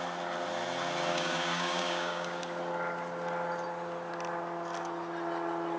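Steady engine hum, its pitch gliding briefly between about a half and two and a half seconds in.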